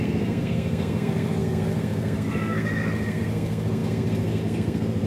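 A loud, steady engine-like drone that does not change, with a few short higher tones over it about two and a half seconds in and again near the end.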